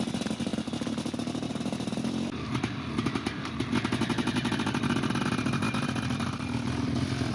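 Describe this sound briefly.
Sidecar-cross outfit engines running loudly and revving, the pitch rising and falling again and again.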